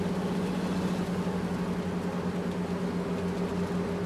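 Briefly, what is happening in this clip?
Diesel engine of heavy construction machinery running steadily with a low hum.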